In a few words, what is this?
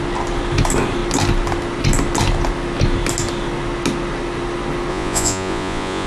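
computer keyboard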